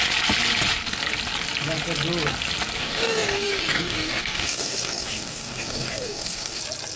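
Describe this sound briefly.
Fish pieces sizzling as they fry in hot oil in an aluminium kadai.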